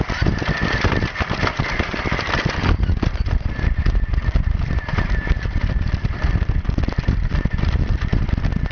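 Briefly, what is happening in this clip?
1/10-scale Axial Deadbolt RC crawler driving, its electric motor and gears giving a steady thin whine.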